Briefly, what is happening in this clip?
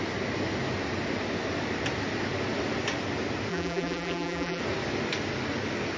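Steady rushing of a fast, flood-swollen river, with four short sharp knocks scattered through it.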